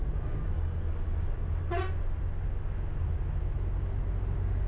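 Steady low drone of a moving Ashok Leyland sleeper coach, heard from inside the cabin near the driver. A vehicle horn gives a single short toot about two seconds in.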